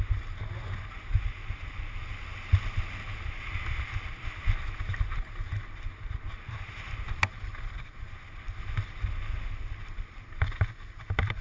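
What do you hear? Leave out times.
Wind buffeting a helmet or action camera's microphone at speed on a downhill mountain-bike run, with the tyres rolling over dirt and loose gravel. Scattered knocks and rattles come from the bike as it hits bumps.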